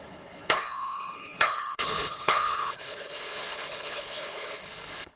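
Two hammer blows on hot steel on an anvil, each leaving a clear ring. About one and a half seconds in, a Metabo BS 175 belt sander starts grinding a steel blade with a loud, steady hiss, and one more ringing blow sounds over it. The grinding cuts off suddenly near the end.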